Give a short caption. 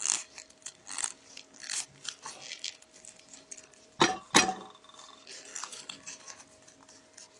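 Rolled newspaper tubes rustling and crinkling as they are woven by hand.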